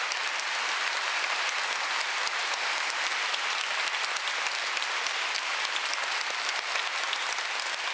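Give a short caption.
Audience applauding, a dense and even clapping that holds steady without rising or fading.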